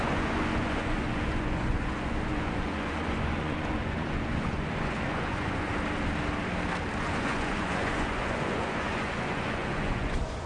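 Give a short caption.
Surf and rushing water with wind buffeting the microphone, over the steady hum of boat engines.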